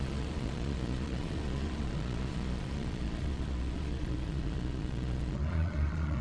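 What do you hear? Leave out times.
1967 Camaro drag car's engine heard from inside the cabin on a drag pass.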